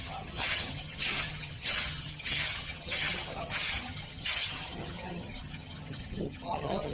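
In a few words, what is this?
water splash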